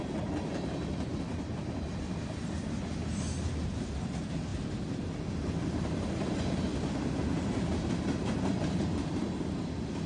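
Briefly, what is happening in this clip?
Freight cars of a CN mixed freight train (tank cars, covered hoppers, coil cars) rolling past on steel wheels.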